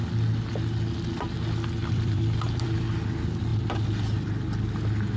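Shrimp sizzling in a pan of tomato and garlic sauce while a wooden spatula stirs them, knocking sharply against the pan several times. A steady low hum runs underneath.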